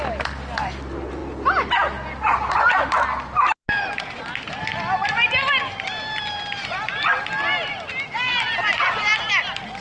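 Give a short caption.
A dog barking and yipping in short, high-pitched calls, some gliding down in pitch, mixed with a person's voice calling out.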